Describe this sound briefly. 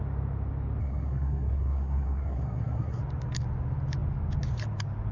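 12-gauge buckshot shells being thumbed into a semi-automatic shotgun's tube magazine.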